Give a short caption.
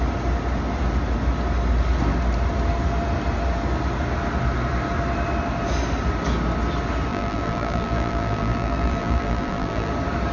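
Allen Pack shrink-sleeve labeling machine running.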